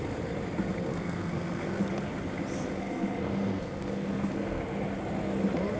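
A car engine idling steadily, an even low hum.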